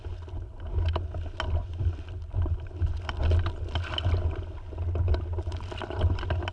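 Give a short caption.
Inflatable Tiwal 3 sailing dinghy under way: water splashing and slapping against the hull in uneven surges, over a steady low rumble of wind on the microphone.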